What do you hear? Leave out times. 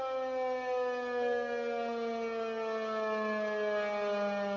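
American Signal T-128 rotating tornado siren sounding a wailing attack signal on a test.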